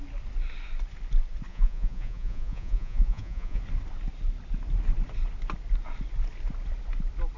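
Gusty low rumble of wind buffeting the microphone on an open fishing boat, with a few sharp clicks and knocks.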